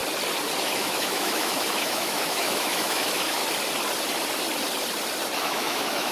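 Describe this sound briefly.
Waterfall water pouring down a sloping rock face close to the microphone: a loud, steady rush.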